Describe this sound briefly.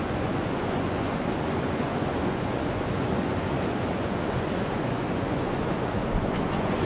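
Fast river water rushing steadily.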